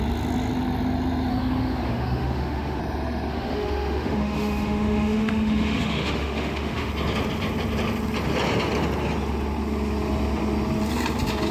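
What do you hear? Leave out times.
JCB 205 tracked excavator's diesel engine running steadily alongside idling tractor engines.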